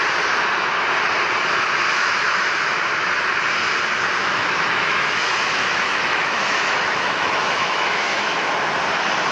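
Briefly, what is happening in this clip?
Airliner engines running.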